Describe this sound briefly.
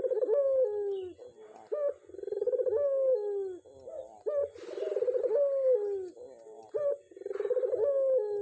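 Male barbary dove (ringneck dove, 'puter') cooing over and over.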